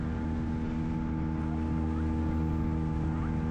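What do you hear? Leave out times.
Boat engine running steadily at an even pitch, with a constant hiss over it.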